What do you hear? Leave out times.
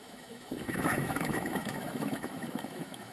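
Scuba regulator exhaust bubbles heard underwater.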